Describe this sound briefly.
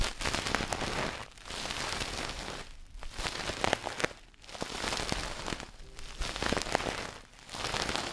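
Ear-cleaning ASMR on the silicone ear of a binaural microphone.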